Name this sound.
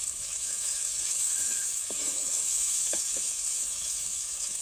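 frying food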